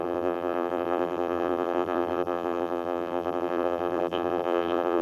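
Atlas V rocket's RD-180 first-stage engine at full thrust just after liftoff, a steady, dense rushing rumble.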